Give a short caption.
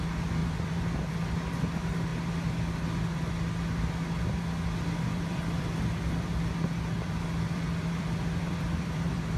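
Steady engine and road noise inside the cab of a classic pickup truck cruising at highway speed, with a constant drone that holds one low pitch.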